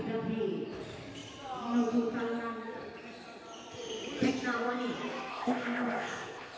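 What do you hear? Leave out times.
A basketball bouncing on a hard court floor, several separate sharp bounces at uneven intervals, with players and onlookers shouting throughout.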